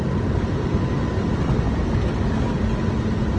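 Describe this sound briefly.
Steady engine and road noise of an International semi tractor heard inside its cab while driving, a dense low rumble without breaks.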